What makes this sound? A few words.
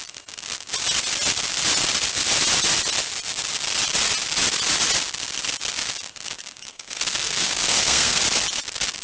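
radio static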